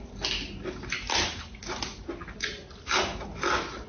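Close-up eating sounds: a person biting and chewing crisp fresh raw vegetables. A run of short crunches comes through, the loudest about a second in and again near the end.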